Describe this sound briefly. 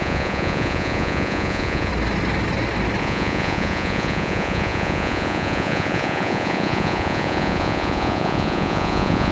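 Diesel engine of a Marcopolo Paradiso coach running as the bus manoeuvres slowly past close by.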